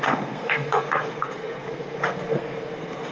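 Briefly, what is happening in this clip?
Computer mouse clicks at a desk over a faint steady hum.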